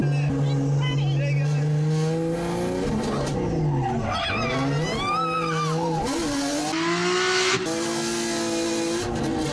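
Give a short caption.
Drift car's engine, its revs repeatedly climbing and dropping as the car slides through corners, with bursts of tyre squeal.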